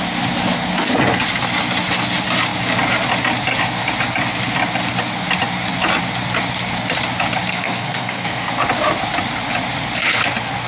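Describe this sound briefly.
Steady electrical hiss with a low hum.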